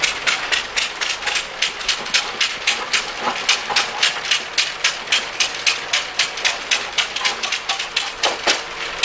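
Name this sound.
engine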